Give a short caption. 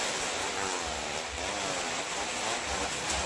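Car and motorcycle engines running hard as they circle the wooden wall of a well-of-death pit, their pitch rising and falling again and again as each vehicle sweeps past, over a continuous rumble of tyres on the planks.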